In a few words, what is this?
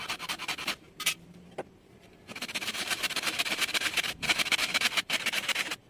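handsaw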